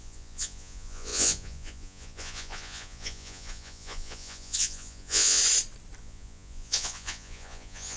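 Close-up chewing and small mouth clicks of someone eating a boxed lunch. Two short hissing noises break in, the louder about five seconds in.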